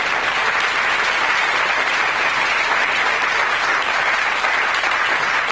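Theatre audience applauding steadily, a dense wash of clapping hands.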